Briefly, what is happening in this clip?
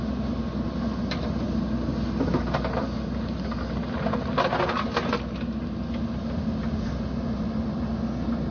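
JCB backhoe loader's diesel engine running steadily as the backhoe arm swings its bucket, with bursts of rattling clatter from stone and steel.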